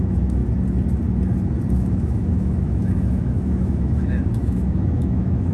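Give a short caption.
Steady cabin roar of an Airbus A350-900 climbing after takeoff: its Rolls-Royce Trent XWB engines at climb power and the rush of air past the fuselage, a deep even rumble with a steady low hum.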